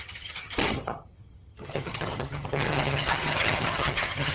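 Rustling and crinkling of a reusable shopping bag and the packaging inside it as groceries are rummaged through, with a single sharp knock about half a second in. The rustling runs dense and continuous from about one and a half seconds in.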